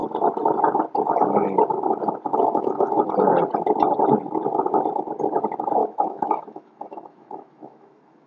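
A muffled, garbled voice that stops about six and a half seconds in, leaving a faint hiss.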